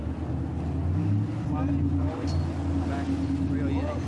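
Sportfishing boat's engine running at a steady low drone, with faint voices in the background.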